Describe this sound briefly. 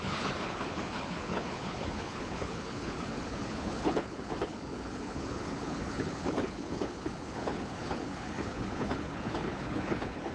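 Steam-hauled train, a locomotive numbered 34027, moving slowly through the station.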